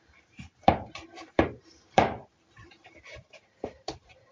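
Hands kneading soft, slightly sticky bread dough in a plastic bowl: irregular dull thumps and squelching rubs as the dough is pressed and folded, a few each second.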